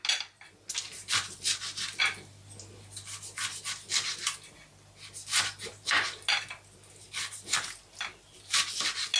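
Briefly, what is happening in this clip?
Kitchen knife dicing a tomato on a plastic cutting board: irregular clusters of sharp taps and scrapes as the blade hits the board. The knife is less sharp than the cook thought.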